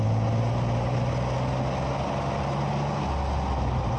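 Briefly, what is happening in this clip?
Truck driving, heard from beneath the rear axle: a low engine drone rises in pitch several times as it accelerates, over continuous tyre and road noise.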